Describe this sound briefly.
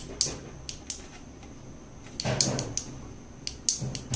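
Irregular clicks and knocks of a plastic aquarium LED light bar and its suction-cup bracket being handled against the glass tank, with rustling handling noise in two stretches.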